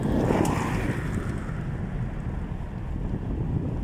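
Wind buffeting the microphone as a steady low rumble, with a louder swell about half a second in.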